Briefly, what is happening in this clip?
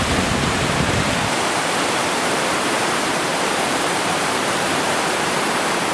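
Steady rushing of glacial meltwater and a fast mountain river.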